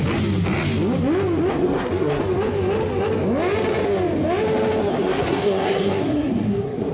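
Yamaha YZF-R1 inline-four sportbike engine revved hard in quick repeated throttle blips, its pitch rising and falling about twice a second. Near the end it makes one long fall in pitch back toward idle.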